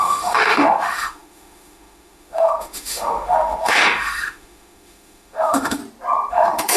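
Onion halves being dropped and pushed by hand into a plastic blender jar on top of dry ingredients: three bouts of knocking and rubbing against the plastic, with one sharp knock about four seconds in.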